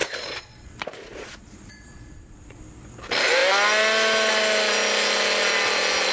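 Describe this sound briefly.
GE blender base with no jar fitted, its motor running unloaded with a loud, steady whine.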